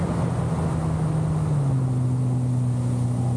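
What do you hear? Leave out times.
Yamaha jet ski engine running at a steady cruising speed over a broad rush of wind.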